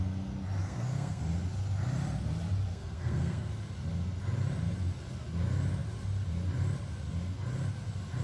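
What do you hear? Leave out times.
Scania V8 truck engine running steadily, with a deep, pulsing exhaust rumble.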